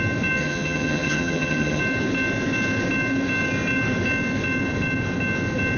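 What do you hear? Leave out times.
Freight train's covered hopper cars rolling past at speed: a steady rumble of wheels on rail with a dense rattling clatter over it. Several steady high-pitched tones sound above it.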